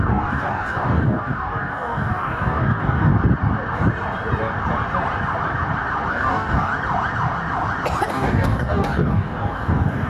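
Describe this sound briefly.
Emergency vehicle siren on a slow wail.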